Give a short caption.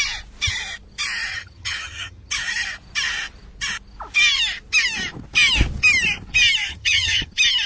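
Jackdaws calling.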